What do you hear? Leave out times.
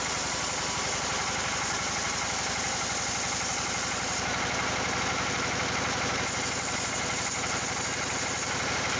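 Band sawmill running steadily, its bandsaw blade cutting lengthwise through a large log of red bayur (Pterospermum) wood, with a continuous dense machine noise.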